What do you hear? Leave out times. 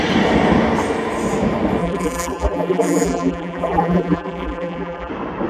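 TransPennine Express Class 350 Desiro electric multiple unit passing through the station without stopping.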